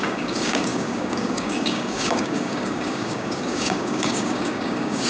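Magic: The Gathering cards being handled one at a time in the hand, each card flicked from back to front with a short, sharp snap; five snaps at uneven intervals over a steady background hiss.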